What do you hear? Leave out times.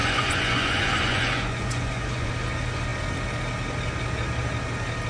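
Metal lathe running with a steady low hum while a single-point threading tool cuts a steel rod dry, giving a hissing cutting noise.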